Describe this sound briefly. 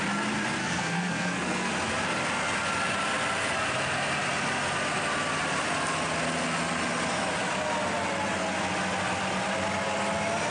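Duramax diesel engine of a lifted Chevy mud truck running at low speed while the truck creeps through mud, engine pitch rising and falling gently.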